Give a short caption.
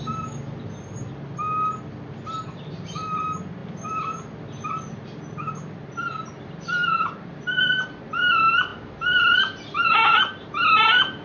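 Sedated puppy crying during ear cropping.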